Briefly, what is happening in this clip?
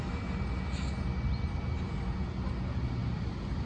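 A Vicinity Classic transit bus's engine running as the bus pulls away and drives off, a continuous low rumble.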